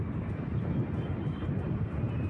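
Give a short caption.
Steady rush of a motorcycle ride through city traffic: engine and road noise mixed with wind buffeting the microphone, strongest in the low range.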